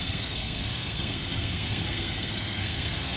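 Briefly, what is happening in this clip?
Freight train's tank cars and autorack cars rolling past, with a steady rumble and steel wheels squealing in thin high tones that come and go.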